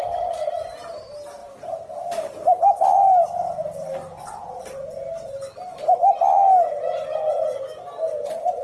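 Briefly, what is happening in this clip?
Two caged spotted doves cooing almost without pause, their calls overlapping; one coos in the 'thổ' style, the other in the 'còi' style.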